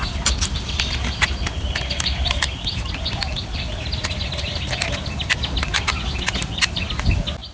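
Small plastic toy-car parts being handled and pressed together, giving scattered sharp clicks and taps. The loudest snaps come a little past halfway.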